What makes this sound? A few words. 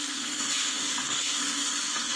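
electric churn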